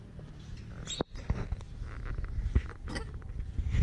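Irregular dull thumps and knocks of a small child crawling on hands and knees through a stainless-steel playground tunnel, the loudest knock near the end.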